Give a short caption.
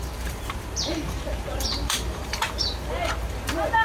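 Daisy Powerline 35 air rifle being pumped.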